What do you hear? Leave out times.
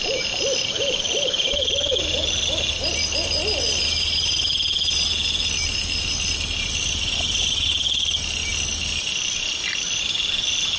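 Night insects, crickets, chirping in a steady repeating pattern of high chirps and trills.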